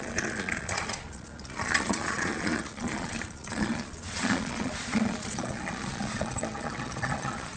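Vinegar being poured from a plastic cup into an empty plastic bottle: a faint, uneven trickle of liquid that comes and goes in surges.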